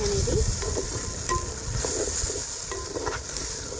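Vegetables, herbs and whole spices sizzling in hot oil while a wooden spatula stirs them around the pot, with one sharp click about a second in.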